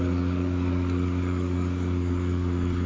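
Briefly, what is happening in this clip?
Ventrac 4500Z compact tractor's diesel engine running steadily under a KX480 snowblower attachment.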